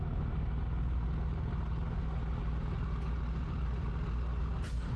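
Truck engine idling with a steady low rumble, and a short sharp hiss of air near the end.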